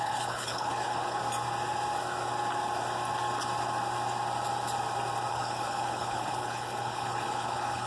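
Power Caster PC1 electric trailer dolly running under load as it moves a boat trailer: a steady motor whine over a low hum. The whine breaks off briefly about a second in, with a few faint clicks.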